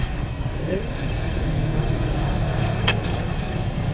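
A steady low engine hum with a few sharp metal clicks of a wrench on a throttle-body bolt, a pair of them a little after two and a half seconds in.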